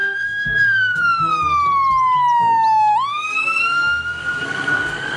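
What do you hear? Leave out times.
Emergency-vehicle siren in a slow wail.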